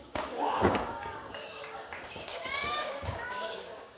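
Strikes landing in a pro-wrestling ring: a sharp slap about a third of a second in, then a heavier thud just under a second in. High-pitched yelling follows for a couple of seconds.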